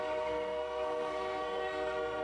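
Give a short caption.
Diesel locomotive engine rumbling steadily as it approaches.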